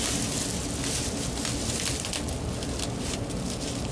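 Plastic bubble wrap crinkling and crackling as it is pulled off and unwrapped by hand, with many irregular sharp crackles over a steady low background hum.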